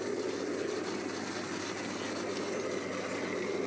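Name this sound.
engine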